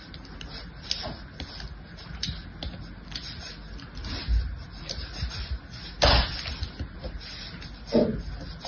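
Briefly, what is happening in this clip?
Small knife blade scoring crosshatch lines into bars of dry soap: a run of short scraping strokes.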